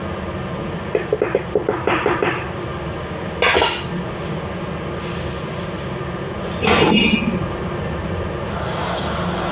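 Wooden spoon knocking against a stainless steel pot of simmering rice pudding: a quick run of about nine taps, then a single knock and a heavier clunk. A faint steady hiss rises near the end.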